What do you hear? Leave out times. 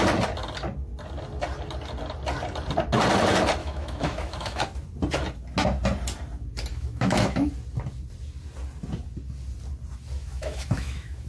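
Electric home sewing machine stitching a zipper to a bag lining in stop-start runs.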